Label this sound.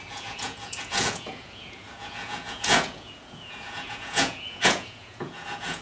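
scorp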